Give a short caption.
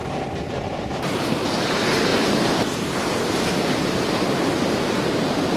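Ocean surf breaking and washing up a sandy beach, a steady rushing noise, with wind buffeting the microphone.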